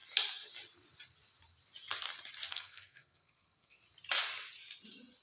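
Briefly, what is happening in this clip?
Plastic packaging and small headset parts being handled by hand, crinkling and rustling in irregular bursts.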